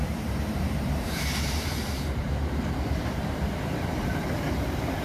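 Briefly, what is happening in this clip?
Saddle-tank steam locomotive running slowly bunker-first, its wheels and motion making a steady low rumble.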